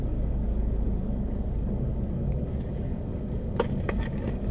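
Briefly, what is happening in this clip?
Low, steady hum of a car idling, heard from inside the cabin.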